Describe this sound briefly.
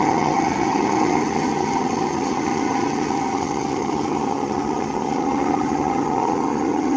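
Scale RC Scania truck's engine sound module playing a simulated diesel engine, the note rising and falling as the model drives.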